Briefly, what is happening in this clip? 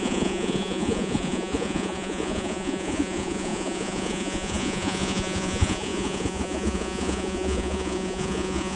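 Eggs frying in oil on a large flat iron griddle (tawa): a steady sizzle over a low rumble.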